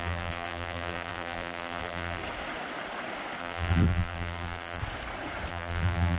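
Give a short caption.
The Sisquoc River running shallow over rocks: a steady rushing of a stream riffle.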